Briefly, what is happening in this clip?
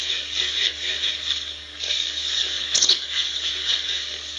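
Grain feed pattering onto snowy ground as it is scattered by hand, mixed with footsteps crunching in snow.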